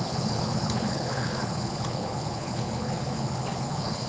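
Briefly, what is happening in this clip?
Eastern lubber grasshopper chomping as it tears through a leaf: faint, irregular clicks of its chewing, over a steady high-pitched drone of background insects.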